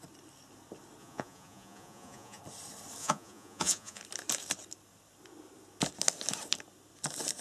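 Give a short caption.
Handling noise.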